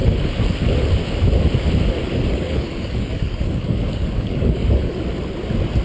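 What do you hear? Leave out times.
Strong wind buffeting the microphone in uneven gusts, over the rushing hiss of water streaming past the hull of a heeled sailboat under way.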